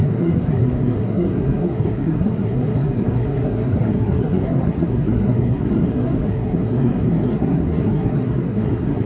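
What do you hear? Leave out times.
Steady cabin noise of an Airbus A220-100 in flight: its Pratt & Whitney PW1500G geared turbofan engines and the rush of air past the fuselage, heard from a window seat over the wing, with a steady hum running under it.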